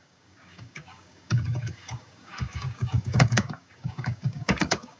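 Typing on a computer keyboard: a quick run of keystrokes starting about one and a half seconds in, a brief pause, then a few more strokes.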